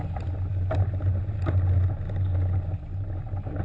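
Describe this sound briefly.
Sport-fishing boat's engines running with a steady low drone.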